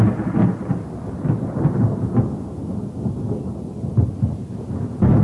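Low, uneven rumbling noise that surges irregularly and grows louder about four and a half seconds in.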